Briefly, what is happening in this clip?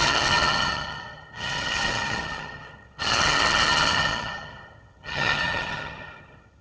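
A person's breath: a series of about seven heavy sighing exhales, each starting sharply and fading away.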